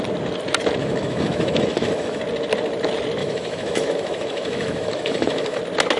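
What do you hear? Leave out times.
Bicycle rolling along a paved path: steady tyre and riding noise with scattered rattles and clicks from the bike.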